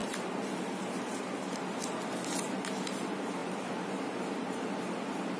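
Tarot cards being handled, drawn from the deck and laid on a cloth-covered table: a few faint, irregular clicks and snaps over a steady background hiss.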